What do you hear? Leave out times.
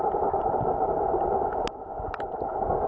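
Underwater ambience recorded through an action camera's waterproof housing: a steady muffled hiss.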